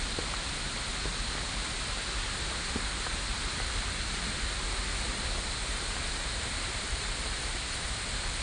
Tianmu, Shilin District - Hiking trails
Trail, Stream flow of sound, Cicadas, Frogs calling, Sony PCM D50 + Soundman OKM II
新北市 (New Taipei City), 中華民國, June 2013